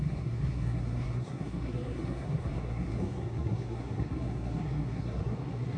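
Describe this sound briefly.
Metra commuter train pulling out.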